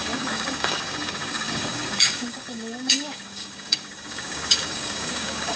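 Metal spoons and forks clinking sharply against ceramic plates, four separate clinks, over a steady background hiss.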